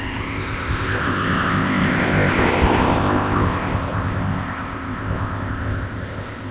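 A motor vehicle driving past on the street, its noise swelling to a peak about two seconds in and then fading away.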